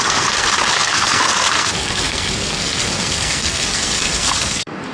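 Small waterfall spilling and splashing down a mossy rock face, a steady hiss of falling water. It eases a little about two seconds in and cuts off abruptly near the end.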